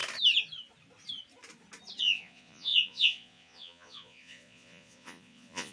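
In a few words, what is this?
rooster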